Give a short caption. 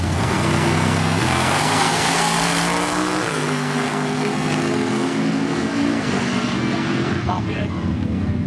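Two drag-racing cars' engines rumbling at the starting line, revved up and down a few times while staging.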